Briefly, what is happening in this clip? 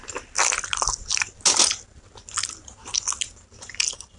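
Close-miked chewing of soft steamed momos dipped in chutney: wet smacks and clicks of lips and tongue in irregular bursts.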